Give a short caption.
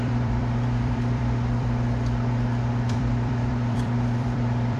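Steady electric motor hum, unchanging.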